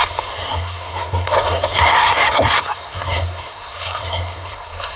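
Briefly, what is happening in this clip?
Sea water lapping and splashing around a camera held at the surface, in several short noisy bursts.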